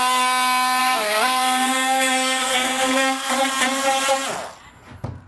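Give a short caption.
Cordless oscillating multi-tool cutting into wooden trim with a steady buzz.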